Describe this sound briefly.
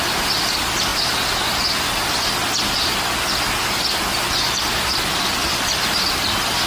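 Small birds chirping often, in short high chirps, over a steady background hiss.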